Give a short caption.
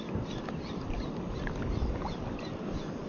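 Steady wash of sea water at the shoreline.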